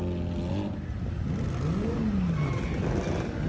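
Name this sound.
motorcycle engine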